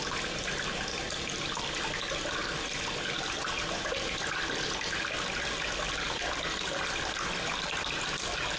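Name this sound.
bath tap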